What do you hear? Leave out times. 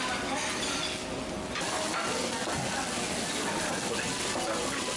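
Runny monja-yaki batter with shredded cabbage sizzling on a hot teppan griddle, with stirring and scraping against the griddle.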